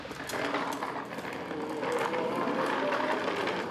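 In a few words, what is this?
toy car wheels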